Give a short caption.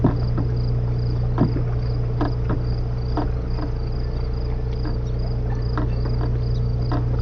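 Insects singing.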